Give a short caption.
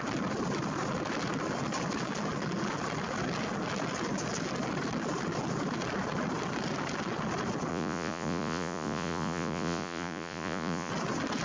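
Steady rush of wind and wheel-on-rail running noise from an ICF passenger coach at speed, heard from its open door with wind on the microphone.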